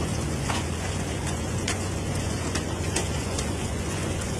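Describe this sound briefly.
On-deck ambience of a fishing vessel at sea: a steady rain-like hiss of wind and water with a low steady hum under it and scattered light clicks.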